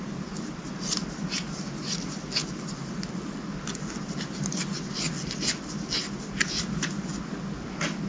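Clear slime being squeezed and worked by hand, giving faint, irregular small clicks and pops that start about half a second in, over a steady low hum.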